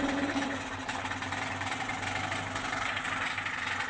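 ALLFA CG outboard motor running steadily in a water test tank, a continuous even engine drone.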